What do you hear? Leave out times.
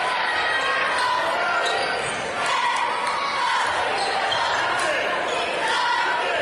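Live sound of a high school basketball game in a gymnasium: a steady din of indistinct crowd voices, with a basketball bouncing on the hardwood floor and short knocks of play, echoing in the large hall.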